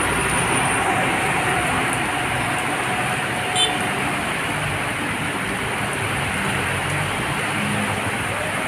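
Heavy rain pouring down steadily on a flooded street, with motorbikes and a car driving through the floodwater. A single sharp click about three and a half seconds in.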